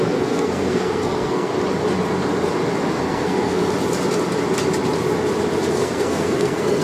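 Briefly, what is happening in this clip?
Passenger train's running noise heard from inside the carriage by the doors.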